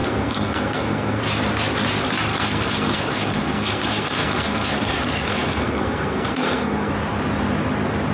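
Handheld trigger spray bottle spritzing quickly in a rapid series of short hissing squirts for about four seconds, then a single sharp knock, the loudest sound, as the bottle is set down.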